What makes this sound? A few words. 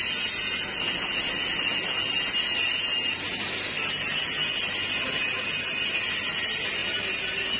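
grinder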